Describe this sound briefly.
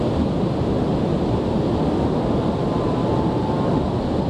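Shallow river rushing over rocks and small rapids: a steady, loud rush of water.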